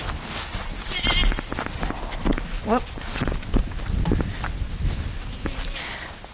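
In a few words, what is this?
footsteps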